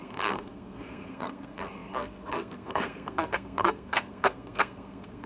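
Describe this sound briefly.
Clear slime full of blue foam beads being pressed and poked with fingers in a plastic tub: two short squelches.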